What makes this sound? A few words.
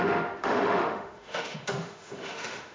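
hammer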